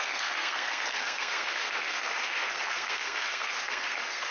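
Audience applauding: many hands clapping together in a dense, steady applause.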